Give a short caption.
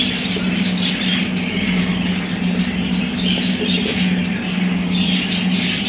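Many budgerigars chattering and chirping at once, a dense, unbroken twitter, over a steady low hum.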